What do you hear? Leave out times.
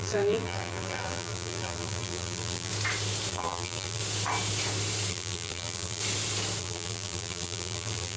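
Boiled chickpeas being stirred into an onion-and-spice masala frying in oil in a steel kadhai: a steady sizzle, with a few short scrapes and knocks of the wooden spatula against the pan. A steady low hum runs underneath.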